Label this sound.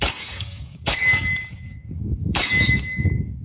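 pistol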